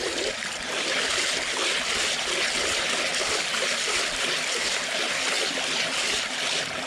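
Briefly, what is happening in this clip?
Water splashing and churning as a hooked barramundi thrashes at the surface during the fight, going on and on and swelling and easing by turns.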